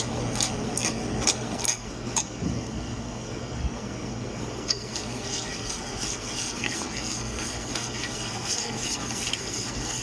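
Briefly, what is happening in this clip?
Wire whisk stirring a thick, sticky maja blanca mixture in a large stainless steel pot.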